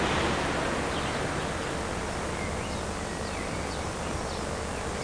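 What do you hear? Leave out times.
Outdoor ambience.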